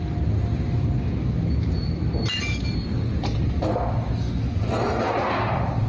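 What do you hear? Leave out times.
Metal clinks and rattles as the satellite dish's metal support rods and small fittings are handled.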